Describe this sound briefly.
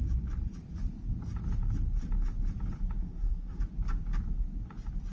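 Metal tongs and hands scraping and scratching in oil-bonded casting sand.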